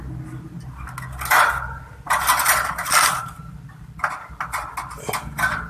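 A caged sooty-headed bulbul being hand-fed through the bars of a wire cage: a run of irregular clicks, scrapes and rustles from the bird pecking at the food in the fingers and from the hand against the cage wires. The loudest ones come about one and a half seconds in and near the middle.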